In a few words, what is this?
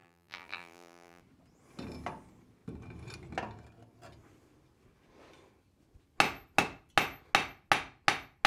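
hammer on anvil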